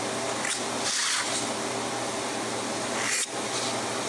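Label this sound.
fountain pen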